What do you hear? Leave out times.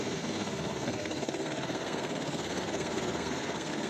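UH-60M Black Hawk helicopters running: a steady din of turboshaft engine whine and main-rotor noise.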